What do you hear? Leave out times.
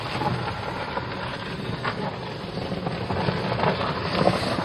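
Golf cart driving along a dirt woodland trail: a steady noise of the ride, with wind buffeting the microphone.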